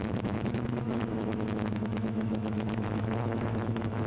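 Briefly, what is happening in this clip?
Multirotor drone's motors and propellers buzzing steadily with a low hum, picked up by the onboard GoPro's microphone along with wind noise as the drone climbs.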